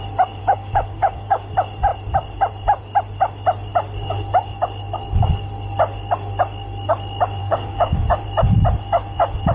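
Rats squeaking: a fast, very regular run of short high squeaks, about four a second, over a steady electrical hum, with a few dull low thumps.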